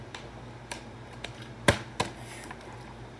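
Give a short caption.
Partly filled plastic water bottle being flipped and knocking against the floor: several short, sharp knocks at uneven intervals, over a steady low hum.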